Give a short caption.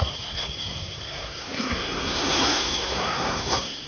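Crickets trilling steadily at night, a thin high-pitched tone that drops out now and then.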